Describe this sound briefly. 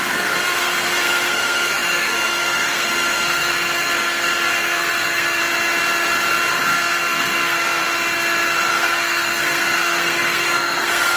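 Radio-controlled TBRC Reflex 38 model plane heard from its onboard camera in flight: the motor and propeller whine steadily under a heavy rush of wind over the microphone.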